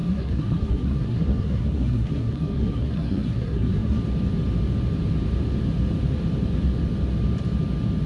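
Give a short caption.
Steady cabin drone of an airliner in flight: jet engine and airflow noise, deep and even, with a faint steady hum running through it.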